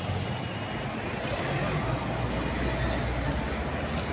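Cars passing close on a tarmac road, SUVs and a minibus in a convoy: steady engine and tyre noise, with a low rumble that grows stronger in the middle.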